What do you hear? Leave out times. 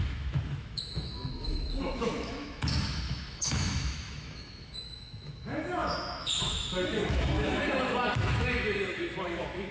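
A basketball being dribbled on a hardwood gym floor.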